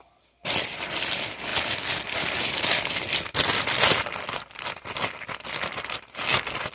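Clear plastic packaging bag crinkling and rustling as it is handled and pulled open. The sound starts abruptly about half a second in.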